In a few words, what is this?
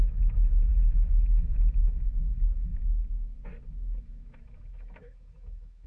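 car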